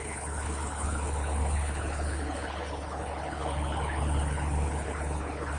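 State Railway of Thailand passenger coaches rolling slowly past the platform as the train pulls in to stop, with a steady low drone underneath the rolling noise.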